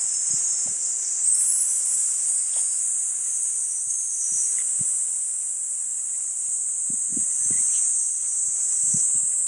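A steady, high-pitched chorus of summer insects, unbroken throughout, with scattered soft low thuds of footsteps underneath.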